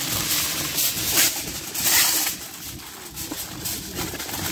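Aluminium foil crinkling and rustling as chicken is wrapped by hand, in irregular bursts, the loudest about a second and a half and two seconds in.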